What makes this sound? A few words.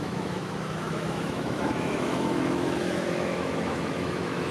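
traffic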